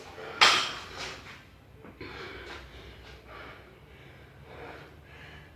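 A person breathing hard and rhythmically while exercising, in short noisy breaths about every half second to a second. A single sharp knock comes about half a second in.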